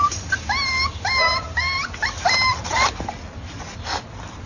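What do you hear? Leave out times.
Puppies whimpering and whining in many short, high-pitched cries, one after another.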